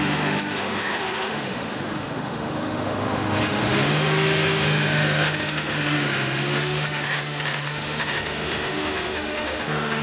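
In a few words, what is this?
string trimmer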